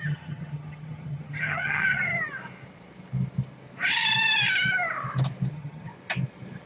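Newborn kitten mewing: three high, arching cries, the longest about four seconds in, as the mother cat shifts and licks the litter, the kind of loud squeak kittens give when mama moves on them.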